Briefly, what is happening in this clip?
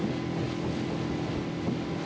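Outboard motor of a small fishing skiff running steadily at speed, with wind rushing over the microphone.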